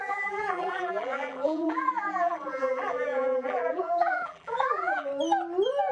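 Two grey wolves howling together, their overlapping voices wavering and gliding up and down in pitch, with a brief break just before four and a half seconds in.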